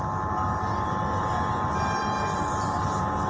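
Train running at a railway platform: a steady, loud rumble with a steady high whine over it.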